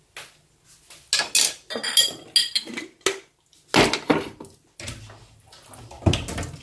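Kitchenware clattering: a series of sharp knocks and ringing clinks as a wooden spoon, a stainless steel bowl and a glass jar are handled, with the loudest knock about three and a half seconds in and another near the end.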